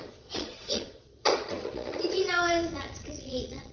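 Children laughing and squealing: a few short laughs, then a sudden louder outburst about one and a half seconds in that rises into a long high squeal.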